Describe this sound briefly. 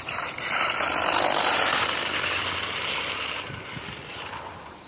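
LRP Blast TX brushless electric RC car running fast over paving stones.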